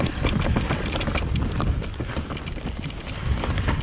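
Mountain bike descending a steep dry dirt trail: tyres rumbling over the ground, with rapid clicks and rattles from the bike over bumps, and a low rumble of wind on the camera microphone.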